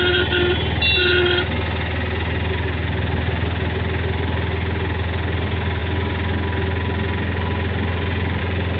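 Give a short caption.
Auto-rickshaw engine running with road noise while riding along.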